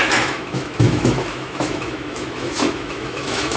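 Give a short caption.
Cardboard motherboard box being opened and handled.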